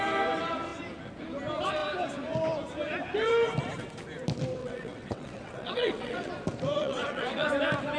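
Footballers shouting to each other across an outdoor pitch, with a few sharp thuds of the football being kicked in the second half.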